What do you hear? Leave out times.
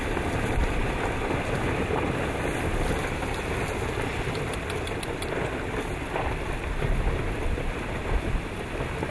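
Rock avalanche sliding down a volcano's lava dome: a continuous rumbling rush of tumbling debris with a few faint clicks of rocks.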